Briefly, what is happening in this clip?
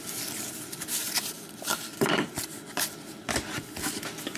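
Wrapper of a trading-card pack being torn open and crinkled by hand. A few light clicks come first.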